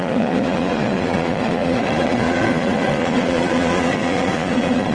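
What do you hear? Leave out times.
Loaded covered hopper cars of a freight grain train rolling past at speed: a loud, steady rumble of steel wheels on the rails, with a steady hum over it.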